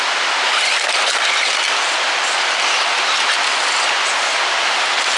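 Axial SCX10 Deadbolt RC rock crawler on Gmade Bighorn tyres crawling over rock and dry pine needles. A cluster of crackles and clicks comes about half a second in, over a steady rushing hiss.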